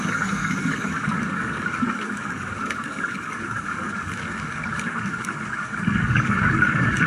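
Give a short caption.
A scuba diver breathing through a regulator underwater.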